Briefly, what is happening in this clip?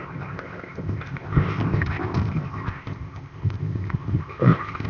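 Muffled underwater water noise from a camera held below the surface.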